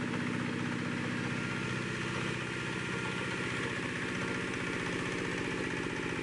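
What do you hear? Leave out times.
Saw bench's small air-cooled diesel engine running steadily off load, the cut just finished.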